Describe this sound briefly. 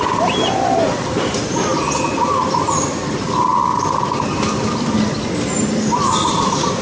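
A bird calling faintly.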